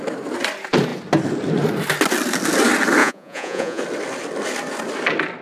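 Skateboard wheels rolling on an asphalt driveway, broken by several sharp clacks of the board popping and landing as tricks are tried. The rolling stops briefly about halfway through, then picks up again.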